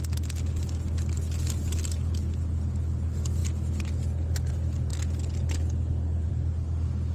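Car engine idling, a steady low hum heard from inside the cabin, with scattered light clicks and rustles of handling.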